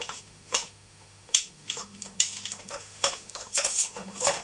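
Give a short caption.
Plastic Lego pieces clicking and tapping as they are handled and fitted together, an irregular scatter of small clicks.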